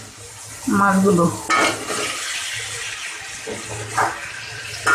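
Pieces of snakehead (shol) fish sizzling as they go into hot oil and turmeric-chili paste in a metal kadai, with a sharp clatter about two seconds in and a spatula stirring through a steady frying hiss.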